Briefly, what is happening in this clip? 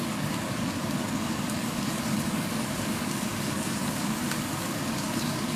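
Floured trout fillet frying in hot fat in a cast-iron skillet: a steady sizzle as it cooks skin side down, over a low steady hum.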